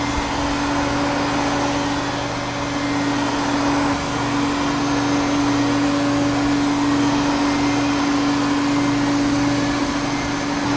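Vacuum cleaner running steadily: an even rushing hiss with a constant motor hum and one held tone, unchanging throughout.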